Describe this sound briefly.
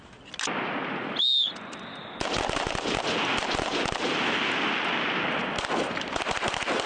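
Gunfire from several shooters' carbines and pistols, rapid strings of shots overlapping into dense runs of firing.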